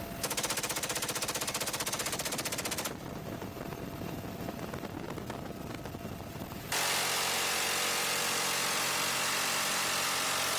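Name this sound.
machine gun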